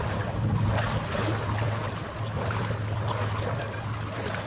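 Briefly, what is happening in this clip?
Harbour ambience: a vessel's engine droning low and steady, with water noise and wind gusting on the microphone.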